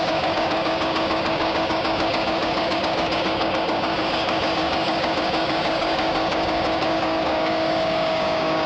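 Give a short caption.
BMW E36 saloon's engine held at high, steady revs during a burnout, its rear tyres spinning.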